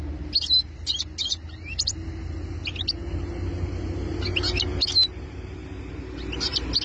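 European goldfinch singing: short bursts of quick, high twittering notes with pauses between them, growing busier near the end.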